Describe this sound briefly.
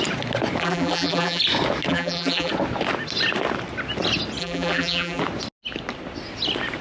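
Footsteps crunching on gravel at a walking pace, with birds chirping in the background.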